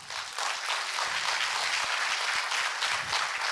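An audience breaks into applause, the clapping starting abruptly and keeping up steadily.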